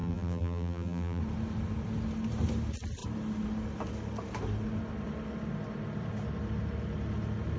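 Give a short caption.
ShinMaywa Press Pack GP-X packer garbage truck running its rear loading mechanism, a steady mechanical hum as it drags in and compresses a heap of privet branches. Scattered sharp cracks and snaps come through several times as the branches are crushed.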